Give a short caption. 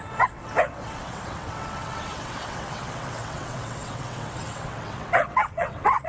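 Pembroke Welsh Corgi puppy barking at the sheep it is herding, in short high yaps.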